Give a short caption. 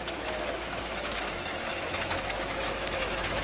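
Miniature steam traction engines running as they are driven past, getting louder as the nearest one draws close.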